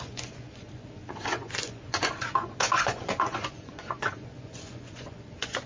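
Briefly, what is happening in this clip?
Clear acrylic cutting plates and cardstock being handled at a manual die-cutting machine: scattered plastic clicks and paper rustles.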